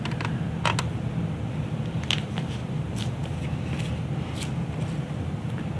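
Light handling noise of AED training pads being pressed onto a plastic CPR manikin: a few scattered small clicks over a steady low room hum.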